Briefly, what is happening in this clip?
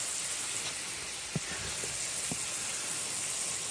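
Water from a garden-hose sprinkler head spraying steadily over a plastic RV roof antenna dome in a leak test: a steady hiss.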